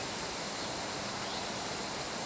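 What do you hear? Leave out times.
Summer rain shower falling on grass, with wind.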